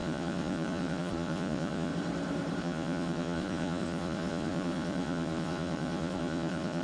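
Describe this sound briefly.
Steady low hum of room background noise, unchanging throughout.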